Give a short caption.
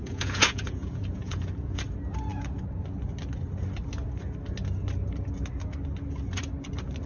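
A squirrel cracking and chewing in-shell peanuts: irregular crisp cracks and crunches, a few of them sharp and loud, over a low steady rumble in the background.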